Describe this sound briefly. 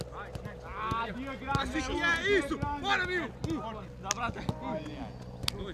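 A football being kicked in quick passes on a grass pitch.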